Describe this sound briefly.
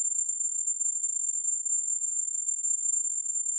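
A pure 7265 Hz sine-wave test tone: a single steady high-pitched whistle, unchanging in pitch and level.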